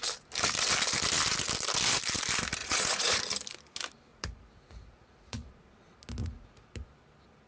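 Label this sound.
plastic bag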